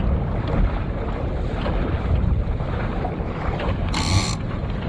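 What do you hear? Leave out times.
Wind buffeting the microphone and water washing along the hull of a Flash 165 sailing dinghy under way in a light breeze.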